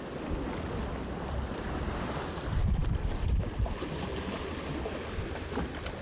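Sea surf washing against the rocks of a breakwater, with wind buffeting the microphone in low gusts about two and a half to three and a half seconds in.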